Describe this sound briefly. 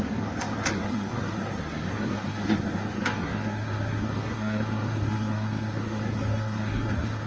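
Steady low hum inside the cabin of a Boeing 777-300ER, with a few faint clicks now and then.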